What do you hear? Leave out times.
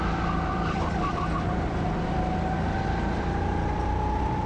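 Onboard sound of a racing kart's engine at race pace, its pitch climbing slowly as it accelerates and dropping as it slows, over and over through the lap, over a steady low rumble.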